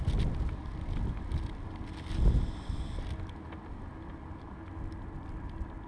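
Wind buffeting a moving action camera's microphone over the rumble of travel along a tarmac path, with light rattles; a strong gust or bump about two and a half seconds in, then steadier and quieter.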